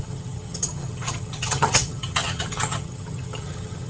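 Quick keystrokes on a computer keyboard, a short run of clicks in the middle, over a steady low hum.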